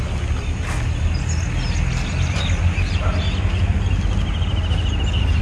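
Outdoor ambience: small birds chirping, with a rapid trill in the last couple of seconds, over a steady low rumble.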